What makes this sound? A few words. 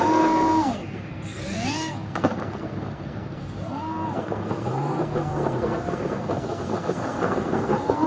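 RC model motor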